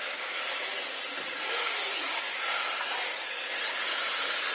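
Radio-controlled drift cars running and sliding across a smooth hard floor: a steady, high hiss of small motors and tyres with a faint constant whine.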